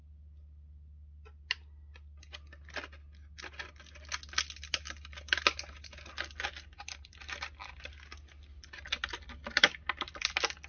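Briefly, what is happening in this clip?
Plastic toy packaging being handled and opened by hand: a few separate sharp clicks.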